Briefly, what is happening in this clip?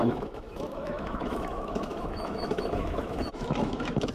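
Arctic Leopard electric bike ridden off road: a steady rumble of tyres and wind on the microphone.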